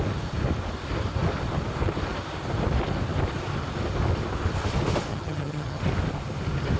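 Wind buffeting the microphone over the steady rumble of a passenger train's coach running at speed on the track, heard from an open coach door.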